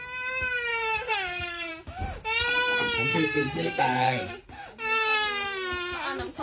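A toddler crying in about four long wails with short breaths between.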